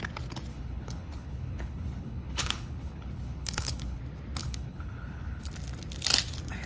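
A wax-paper card-pack wrapper being torn open and peeled back by hand, giving a series of sharp, irregular crackles; the loudest come about six and six and a half seconds in.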